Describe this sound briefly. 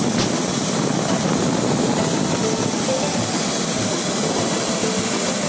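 Bell 407 helicopter running on the ground with its rotors turning, heard close up: the Rolls-Royce 250 turboshaft engine and rotor make a steady, loud noise with a high steady turbine whine over it.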